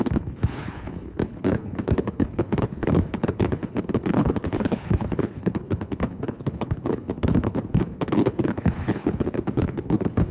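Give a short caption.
Fireworks display.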